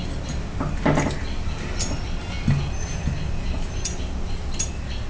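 Light, irregularly spaced clicks and taps of fingers on a metal plate lid being pressed down onto a dough-sealed cooking pot.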